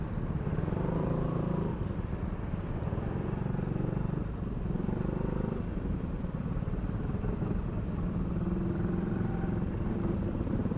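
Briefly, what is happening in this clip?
Motorcycle engine running on the road.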